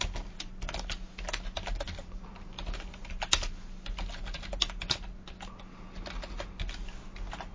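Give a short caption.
Computer keyboard being typed on.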